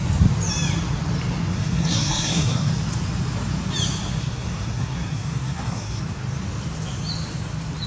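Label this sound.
monkey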